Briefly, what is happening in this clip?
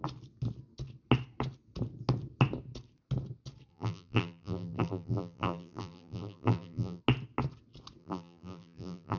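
Stone pestle grinding garlic, onion and salt in a volcanic-stone molcajete.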